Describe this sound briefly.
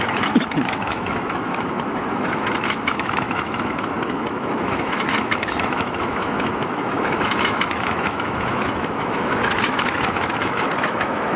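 Ride-on miniature railway train rolling past, a long string of small cars with steel wheels clattering steadily over the track.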